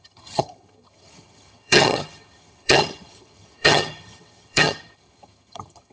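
Chinese cleaver chopping on a thick wooden chopping board. Two light cuts through onion are followed by four heavy chops about a second apart, each with a short metallic ring.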